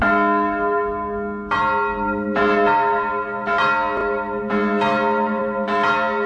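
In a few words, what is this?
church bell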